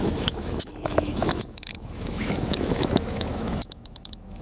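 Metal handcuffs clinking and ratcheting shut, with a quick run of sharp clicks near the end, over clothing rustling against the body camera's microphone.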